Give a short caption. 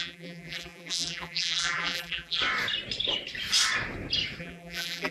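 Small birds chirping: many short, high chirps in quick succession.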